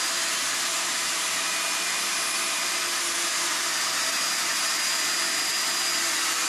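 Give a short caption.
Upright vacuum cleaner running steadily: an even rush of air with a faint high whine from the motor.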